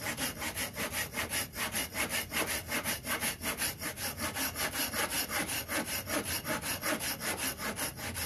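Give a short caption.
Takagi Shark Saw folding hand saw cutting through a wooden block in fast, steady back-and-forth strokes, the teeth rasping through the wood.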